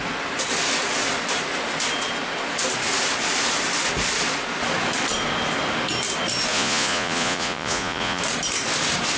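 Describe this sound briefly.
Candy-kitchen work noise: a steady din with frequent sharp knocks and clicks as hard candy is handled on a steel worktable and drawn through a hand-cranked candy-pulling machine.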